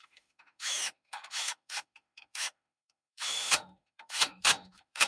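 Irregular metallic clicks, clanks and short scrapes, some ringing briefly, from a socket wrench and long extension bar being worked in the clutch centre of a TVS Victor motorcycle engine.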